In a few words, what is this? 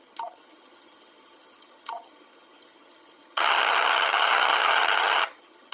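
two-way radio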